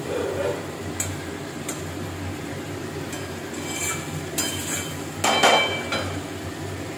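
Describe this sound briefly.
Spatula stirring in a steel kadai of fish curry, with scattered scrapes, clinks and knocks of the spatula against the metal pan.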